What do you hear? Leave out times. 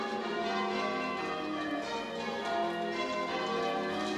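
Church tower bells rung full-circle in English change-ringing style by a band of ringers on ropes. The bells strike one after another in a steady, unbroken run of overlapping rings, heard from the ringing chamber beneath them.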